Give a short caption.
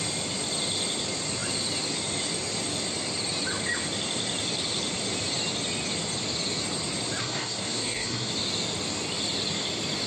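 Steady chorus of insects chirring, a pulsing cricket-like trill, with a few short bird chirps scattered through.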